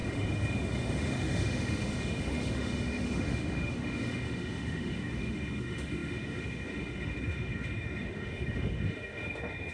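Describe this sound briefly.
Level crossing warning bells ringing steadily while a diesel freight train approaches.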